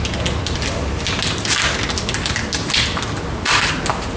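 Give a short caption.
A crinkly candy bar wrapper being handled and torn open, giving irregular sharp crackles.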